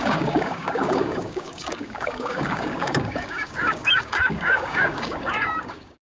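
Honking bird calls over a rushing wash of noise, ending in a quick run of about six honks in the second half, then fading out near the end.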